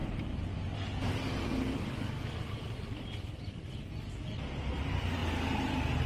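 Low rumble of a motor vehicle's engine among street noise, growing louder about four and a half seconds in.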